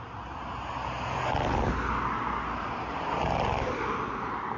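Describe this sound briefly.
A road vehicle passing by.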